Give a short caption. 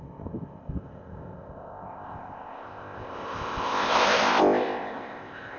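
Ford Transit van's gasoline V6 accelerating hard toward and past.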